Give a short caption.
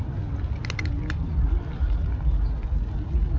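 A cat chewing dry kibble.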